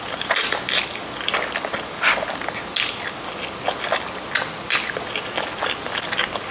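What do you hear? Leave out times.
Close-miked eating.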